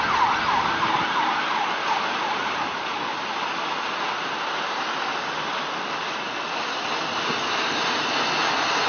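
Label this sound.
police siren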